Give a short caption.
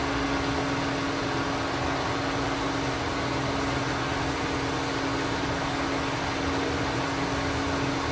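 Bridgeport vertical milling machine.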